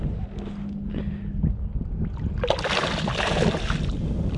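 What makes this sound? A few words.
fish splash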